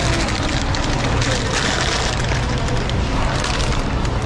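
Supermarket background noise: a steady low hum under an even hiss of indistinct shop activity.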